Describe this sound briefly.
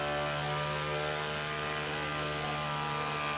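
Pulling garden tractor's small engine running hard under load on the track.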